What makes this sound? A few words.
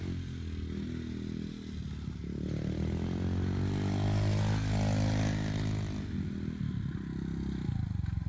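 dirt bike engine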